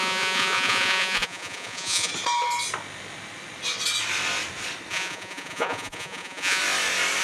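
Polishing motor spinning a cloth buffing wheel against a cast brass horse: a steady motor hum under a rushing hiss from the buff. The sound drops away after about a second and a half, comes back only in short bursts, and returns in full near the end.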